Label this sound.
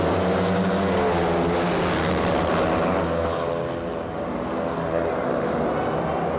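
motorcycle engine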